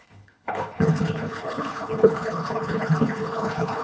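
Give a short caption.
A brief splash in the water as the bathtub's plug is pulled.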